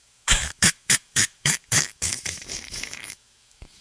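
A man laughing into a close microphone in short, breathy bursts with little voice, about seven in quick succession, trailing off into softer breaths.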